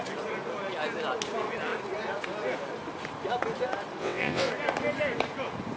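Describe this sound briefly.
Several distant voices of players calling and chatting across an open cricket field.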